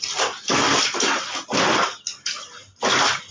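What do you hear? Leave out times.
Clothes being washed by hand on a wet concrete floor.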